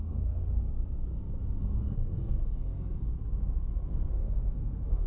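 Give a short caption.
Swapped Toyota 1UZ V8 engine in a Nissan 240SX revving up and down again and again under throttle through a drift run, heard from inside the cabin with a heavy low rumble.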